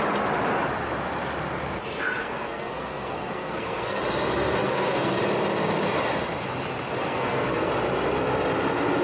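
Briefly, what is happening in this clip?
Heavy HCT log truck with its log trailers running and driving by.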